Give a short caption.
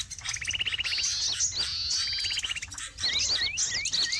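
Bird-lure recording of a noisy flock of small songbirds.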